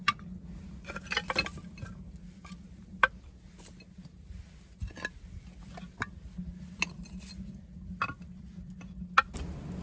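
Scattered clicks, clinks and knocks of broken clay tile pieces and short logs being set down and shifted by hand. The loudest knock comes near the end.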